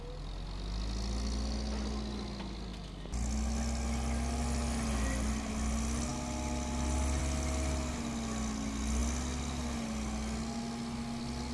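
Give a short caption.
Diesel engine of an Ajax Argo 4500 self-loading concrete mixer running steadily with a deep rumble.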